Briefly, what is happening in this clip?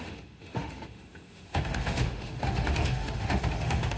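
A Mack MRU garbage truck's engine runs as the truck pulls up.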